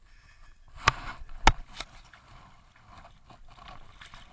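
Water splashing as a hooked trout thrashes at the surface beside the landing net, with two sharp knocks about half a second apart near the start of the splashing.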